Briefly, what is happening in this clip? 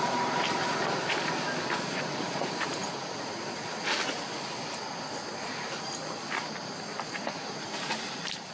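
Outdoor forest-floor ambience.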